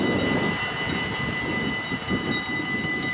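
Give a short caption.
Dutch level-crossing bells ringing fast and evenly while the barrier arms rise after the train has passed.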